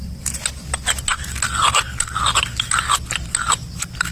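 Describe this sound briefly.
Steel pestle pounding tomato and red chillies in a small steel mortar to crush them for chutney.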